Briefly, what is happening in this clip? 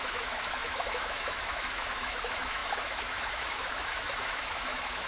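Creek waterfall: water pouring and splashing in a steady, unbroken rush.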